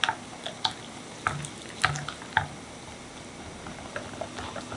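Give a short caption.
Silicone-coated whisk mixing flour into whipped egg batter in a glass bowl.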